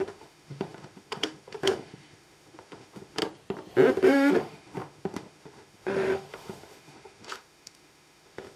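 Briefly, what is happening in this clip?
Clicks, taps and knocks of hands working on a portable fan heater's plastic casing, fitting screws into its back with a screwdriver.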